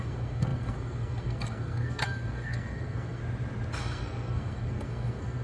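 A few light metallic clicks and one short ringing clink, about two seconds in, as bolts and hardware are handled against the supercharger's aluminium head unit, over a steady low hum.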